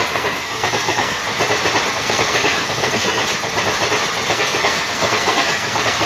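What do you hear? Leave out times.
Indian Railways express train passing at speed close by.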